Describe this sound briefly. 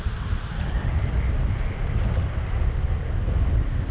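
Wind buffeting the microphone of a camera on a moving electric bicycle, mixed with tyre noise on asphalt.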